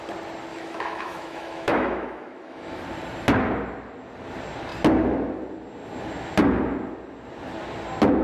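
Sledgehammer striking a plastic manhole cone five times, about one blow every second and a half, in a repeated-blow impact test. Each blow is a sharp knock followed by a short ringing.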